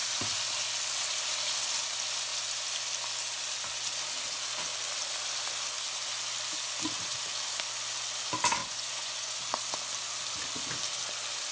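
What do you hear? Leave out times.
Chopped onions sizzling in hot oil in a metal pan, a steady frying hiss. A spatula stirs and scrapes them.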